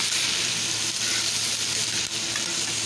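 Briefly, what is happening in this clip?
Chicken feet sizzling steadily as they fry in oil in a stainless steel wok, stirred with a metal spoon that clinks and scrapes against the pan several times.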